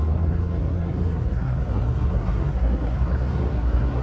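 Asphalt paver's diesel engine running steadily while laying asphalt, a constant low sound.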